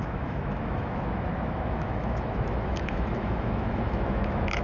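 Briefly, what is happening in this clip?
Steady rushing noise of a small gas canister stove burning under a titanium mug, mixed with wind on the microphone.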